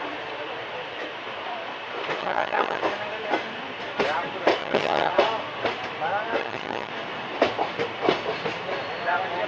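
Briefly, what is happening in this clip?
A moving passenger train's wheels clattering over rail joints, heard from an open coach door: a steady running rumble broken by many irregular sharp clicks and knocks.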